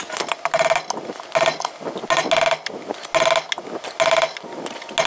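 A copper timpani bowl being struck about six times to force a dent out against a sandbag underneath, each blow a short rattling clatter.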